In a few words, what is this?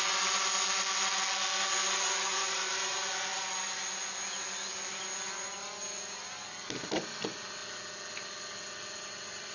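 drone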